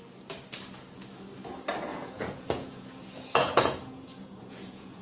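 Kitchenware clinking and clattering: a string of short knocks of utensils against pots and dishes, with the loudest clatter about three and a half seconds in.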